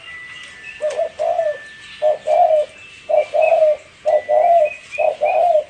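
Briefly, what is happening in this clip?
Caged spotted dove cooing.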